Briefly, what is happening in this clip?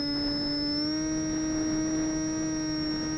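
Motor and propeller of a radio-controlled model flying boat, recorded onboard in flight: a steady pitched drone with a high whine above it, stepping up and down in pitch as the throttle changes.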